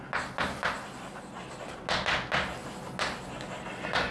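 Chalk tapping and scraping on a blackboard as words are written: about ten sharp, irregular taps.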